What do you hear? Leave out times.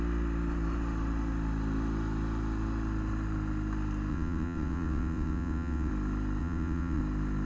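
A BMW GS motorcycle's engine, heard from on board.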